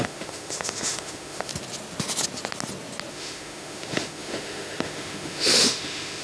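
Sock fabric rustling and hand-held phone handling noise as a sock is pulled onto a foot one-handed: faint scratchy rubbing with scattered small clicks and a louder rustle near the end.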